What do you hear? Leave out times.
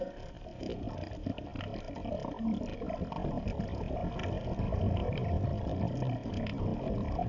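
Muffled underwater rumble and bubbling of a scuba diver's breathing through the regulator, heard through the camera's housing.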